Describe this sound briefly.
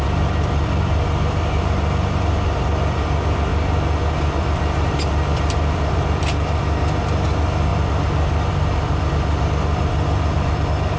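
Cessna 208B Grand Caravan's PT6A turboprop engine and propeller heard from inside the cabin on the ground, a steady drone.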